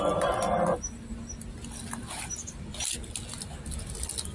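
A bait boat's small electric propeller motors whirring for about a second as it is driven in to the bank, then cutting off. A single sharp click comes about three seconds in.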